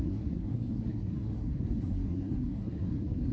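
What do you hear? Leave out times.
Cabin noise of an Airbus A320-214 on final approach, heard from a window seat by the CFM56-5B engine: a steady, loud, deep rumble of airflow and engines with a faint steady hum above it.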